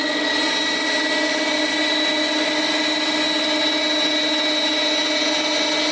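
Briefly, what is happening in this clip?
Warco Super Major milling machine.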